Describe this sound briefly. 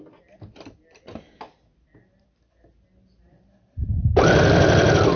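Domestic electric sewing machine with a walking foot, sewing a lightning-bolt stretch stitch on a knit hem.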